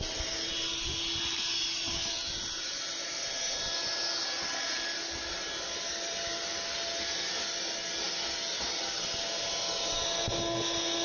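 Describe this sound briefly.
Vacuum cleaner switched on with a click.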